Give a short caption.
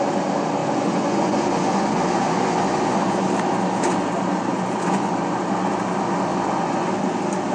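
Steady running drone of an airport apron bus, heard from inside the passenger cabin, with a constant low hum and a few brief rattles or clicks.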